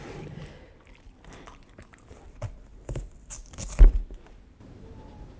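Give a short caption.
A Samoyed biting and chewing raw broccoli close to the microphone: irregular crisp crunches.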